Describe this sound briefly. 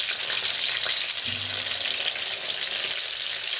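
Tofu and tempeh deep-frying in hot oil in a steel wok: a steady, loud sizzle.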